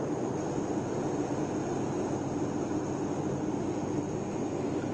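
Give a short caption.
Steady cabin noise inside an airliner climbing after take-off: a dense drone of engines and rushing air, with a thin high whine held steady over it.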